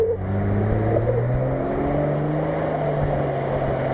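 Nissan Patrol 4x4's engine revving up as it pulls away. Its note rises over the first couple of seconds and then holds steady.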